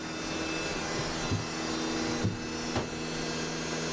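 A steady machine drone with several held hum tones, broken by a few dull low thumps about halfway through and again shortly before the end.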